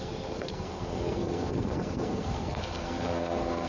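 A vehicle engine running with a steady low hum, its even hum growing stronger about three seconds in, with a few faint ticks.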